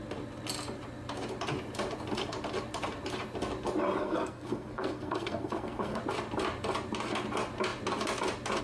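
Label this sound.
screws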